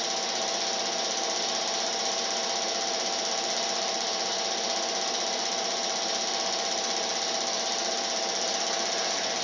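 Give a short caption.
Film projector running, the steady rapid clatter of its mechanism with a constant hum and hiss.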